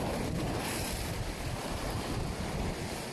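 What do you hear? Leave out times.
Sea waves washing, with wind buffeting the microphone.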